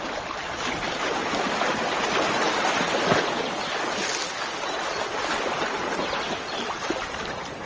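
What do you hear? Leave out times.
Rushing water of a waterfall, a dense steady hiss that swells and eases.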